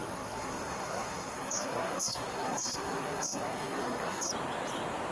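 Nestling sparrows in a bird house giving a handful of short, high begging chirps about one and a half to four and a half seconds in, over a steady outdoor background hiss.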